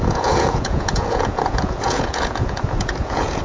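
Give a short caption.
Small screwdriver turning screws into a plastic model V8 engine kit, with irregular small clicks and creaks of the plastic parts being handled.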